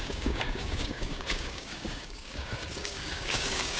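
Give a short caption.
Mountain bike riding over a leaf-covered dirt trail: tyres crunching through dry leaves.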